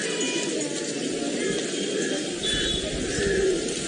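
Pigeons cooing, with a few short high bird chirps, over the steady murmur of an open square.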